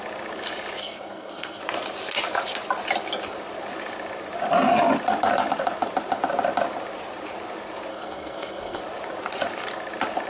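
Plastic hair-dye applicator bottle and its caps handled on a wooden table: scattered light clicks and taps. A louder stretch of clattering and scraping starts about four and a half seconds in and lasts about two seconds, and a few more clicks come near the end as a cap is twisted onto the bottle.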